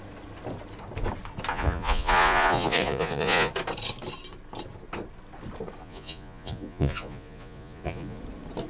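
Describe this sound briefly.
Anchor chain being hauled aboard a small boat by hand, clinking and knocking against the side.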